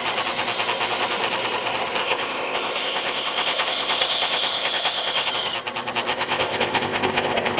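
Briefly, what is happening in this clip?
Old Sedcon garage door opener motor driving a wet grindstone through reduction pulleys and belts, running with a fast, even rattle.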